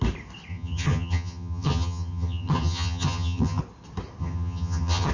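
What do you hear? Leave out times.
Basketball being dribbled on a concrete driveway.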